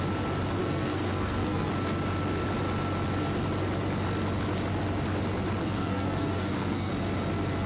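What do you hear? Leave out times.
CH-53E Super Stallion helicopter in flight, heard from inside the cabin with the rear ramp open: a steady, loud drone of rotor and engines over rushing wind, with a constant high whine.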